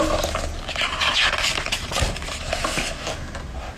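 Pages of a large hardcover photobook being turned by hand: paper rustling and sliding for about two seconds, then a few light taps and handling noises.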